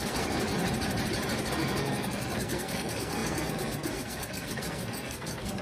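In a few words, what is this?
tractor engine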